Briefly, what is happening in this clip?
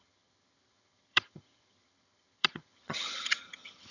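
A few single clicks.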